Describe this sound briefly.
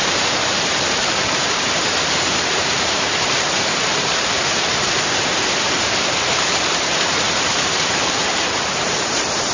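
Small mountain waterfall, water rushing steadily down a rocky cascade.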